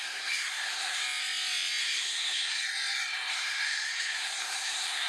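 Lapidary flat-lap machine running, a cabochon stone held against its spinning water-fed abrasive disc and being ground: a steady grinding hiss.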